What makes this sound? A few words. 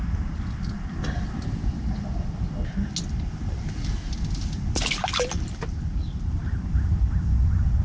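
tackle handling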